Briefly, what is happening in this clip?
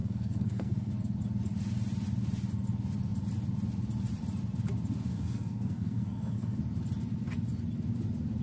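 A small engine running steadily with a low, even hum, with a few faint clicks over it.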